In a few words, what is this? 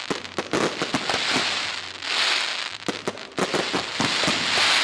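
fireworks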